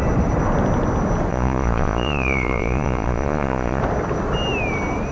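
Dolphin whistles over a steady low rushing noise: two whistles a couple of seconds apart, each dipping in pitch and rising again, with the tail of another at the very start and a few faint clicks near the end.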